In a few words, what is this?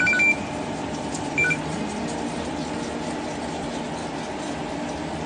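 beeper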